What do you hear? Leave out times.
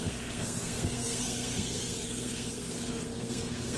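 Dog bathing system spraying water and shampoo into a dog's wet, dense double coat: a steady hiss of spray with a steady low hum underneath.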